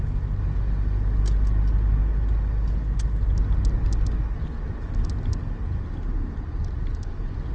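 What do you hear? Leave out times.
Citroën BX 14 RE's 1.4-litre four-cylinder petrol engine and tyres on a wet road, heard from inside the cabin while driving: a steady low rumble with scattered faint ticks.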